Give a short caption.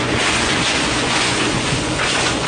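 Plastic grocery bags and snack packaging rustling and crinkling as groceries are handled.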